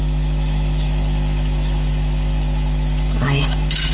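Steady electrical hum with a low buzz. Near the end comes a brief vocal sound, then a short hiss.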